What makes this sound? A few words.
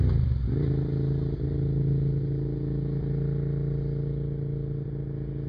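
motorcycle exhaust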